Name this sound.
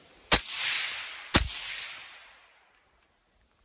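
rifle gunshot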